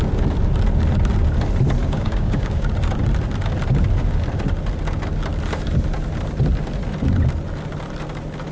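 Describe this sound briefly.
Inside the cabin of a 2022 Lexus ES300h driving on a wet road: steady low tyre and road rumble with rain ticking lightly on the glass.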